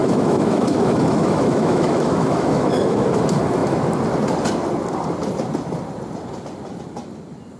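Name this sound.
miniature train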